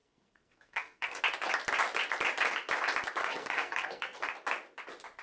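A group of people applauding, starting about half a second in and thinning out to a few last claps near the end.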